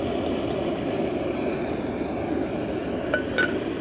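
Small screw-on gas canister stove burning at full blast, a steady hiss of the burner flame. About three and a half seconds in, two light metallic clinks as the cook pot's metal handles knock against it.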